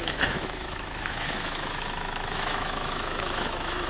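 Hyundai Santa Fe SUV's engine idling, a steady low rumble, with a few faint clicks.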